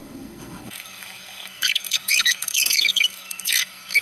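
A fountain pen's broad Jowo nib scratching across paper in a quick run of short strokes, starting about two seconds in and lasting about two seconds after a quiet start. The scratchiness is the nib's feedback, which can be heard as it writes.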